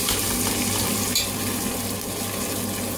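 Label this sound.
frying food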